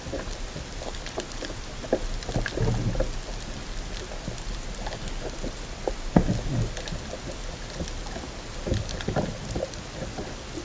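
Muffled underwater sound picked up through an action camera's waterproof housing: low rumbling water movement with scattered soft knocks and clicks, and a louder thump about six seconds in.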